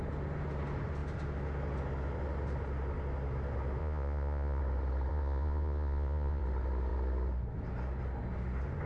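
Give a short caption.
MAN LE280B 4x4 truck's diesel engine running under way.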